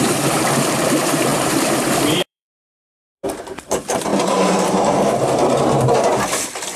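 Pond water gushing in a steady torrent through a concrete culvert after the sandbags blocking it were pulled out. The sound breaks off for about a second, then comes back as rougher splashing and sloshing with a few knocks.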